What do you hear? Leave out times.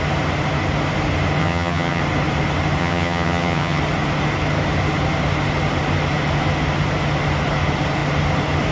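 Steady cockpit noise of a jet airliner cruising at about 40,000 feet: an even rush of air with a low hum and a faint high whine, unchanging throughout.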